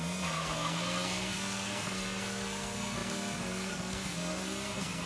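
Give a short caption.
Chevrolet S10 pickup doing a burnout.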